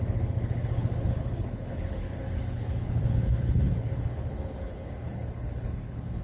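Low, steady rumble of a departing diesel-hauled train, the Class 66 locomotives' engines fading slowly into the distance.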